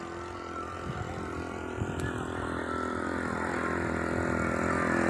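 A motor vehicle's engine running and growing steadily louder as it draws nearer.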